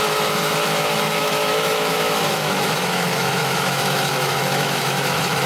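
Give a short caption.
A 1929 Henderson Excelsior Streamline's inline four-cylinder engine idling steadily.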